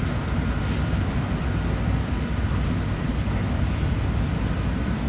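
Inside the passenger cabin of an N700S Shinkansen: the steady low rumble of the train running along the line.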